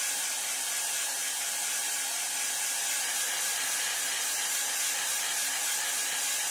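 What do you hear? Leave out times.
Handheld heat gun blowing hot air over a wet ink painting to dry it: a loud, steady rushing noise with a thin constant whine.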